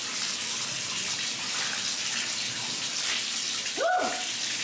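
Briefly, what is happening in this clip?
Bathtub faucet running steadily, water pouring into the tub as a bath is drawn.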